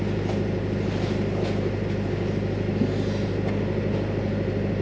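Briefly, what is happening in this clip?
Scattered metal knocks and clanks from a pry bar being worked against the pipe and seal of the excavator's hydraulic oil cooler, over a steady low hum.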